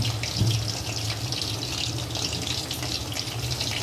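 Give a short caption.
Chicken pakoras deep-frying in hot oil in a kadai: a steady, crackling sizzle.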